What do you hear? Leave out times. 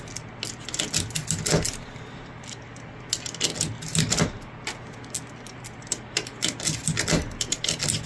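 UpLULA plastic magazine loader being squeezed and 9mm rounds pushed one by one into a Glock pistol magazine.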